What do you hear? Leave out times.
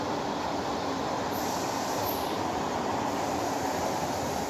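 Passenger train running in along the platform and passing close by: a loud, steady rumble of the train and its wheels on the rails that grows slightly as the carriages draw level.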